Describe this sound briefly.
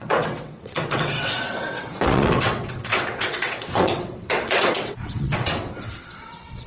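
Irregular knocks, clunks and rattles of a wooden chicken coop on a wheeled metal frame being handled and rolled across a concrete floor.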